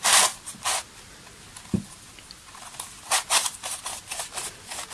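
Plastic pieces of the Spartacus, a large 3D-printed dodecahedral twisty puzzle, rasping and clicking as its faces are turned by hand. The short scrapes come in a few bursts, with a sharp click about two seconds in.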